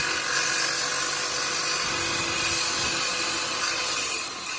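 Corded jigsaw cutting through thin metal, a loud steady rattling buzz that eases slightly near the end.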